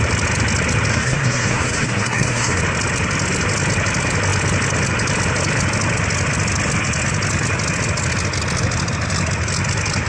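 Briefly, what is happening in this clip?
Verner 9S nine-cylinder radial aero engine running on a test stand, turning its propeller, during a test run of its fuel mixer.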